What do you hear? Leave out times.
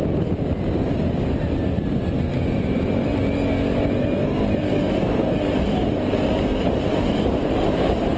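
Can-Am Renegade ATV's V-twin engine running steadily as it rides along, its pitch drifting gently up and down with small changes in throttle and speed, over a dense low rumble.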